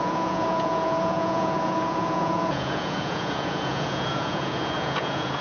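Steady whir of woodworking machinery and its dust extraction running, with thin steady whine tones over it. The whine changes to a single higher one about three seconds in, and there are a few light clicks near the end.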